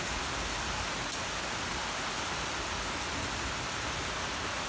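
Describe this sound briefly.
Heavy summer rain pouring down in a steady, even hiss.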